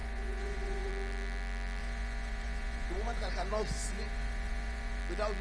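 Steady electrical mains hum, a low buzz with many overtones, from the sound system. Faint voices mutter briefly about halfway through and again near the end.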